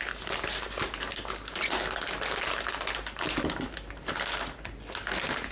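Clear plastic vacuum-sealer bag crinkling in irregular bursts as it is handled and white asparagus spears are pushed into it.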